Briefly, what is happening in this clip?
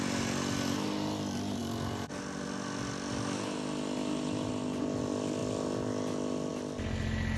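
Engines running across several short clips: a Toro Greensmaster walk-behind reel mower running as it cuts low grass.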